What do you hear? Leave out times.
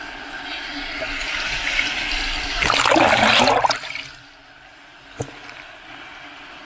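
Ocean wave breaking over a camera at the water surface.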